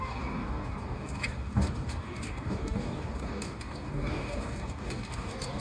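Pet budgerigars moving about a cage: scattered light clicks and taps on the perches and bead toys, with a few brief faint chirps, over a steady low rumble.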